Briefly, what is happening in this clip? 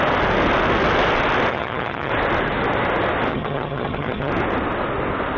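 A vehicle running.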